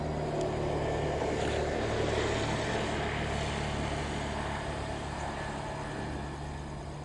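Diesel locomotive engine running with a deep, steady hum that swells louder for a few seconds early on. A train horn starts sounding near the end.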